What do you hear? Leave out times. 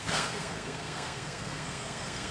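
A steel skimmer clinks a few times against a large aluminium pot as it scoops parboiled rice and drops it in.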